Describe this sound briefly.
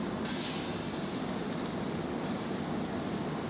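A loud, steady rumble fills the kennel room.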